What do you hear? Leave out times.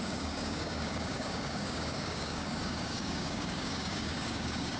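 Air-ambulance helicopter running on the ground.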